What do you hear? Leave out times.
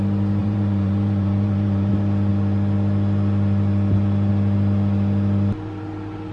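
LG microwave oven running with a steady low hum while it cooks rice in a plastic microwave rice cooker.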